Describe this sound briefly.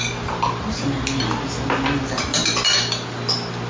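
Metal spoons and forks clinking and scraping against ceramic plates as food is served and eaten, in irregular clinks all through.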